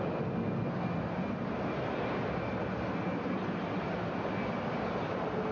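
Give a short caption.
Boeing 747's jet engines at takeoff power: a steady, dense noise with a faint thin high whine above it.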